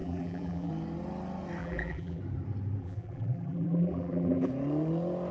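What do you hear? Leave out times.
Several performance cars accelerating away one after another, engines revving up and dropping back between gear shifts.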